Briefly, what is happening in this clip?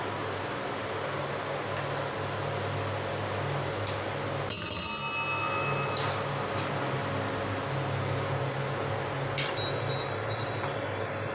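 Metal spoon stirring and scraping a crumbly mixture in a nonstick frying pan on an induction cooktop, with small scattered clicks over a steady low hum.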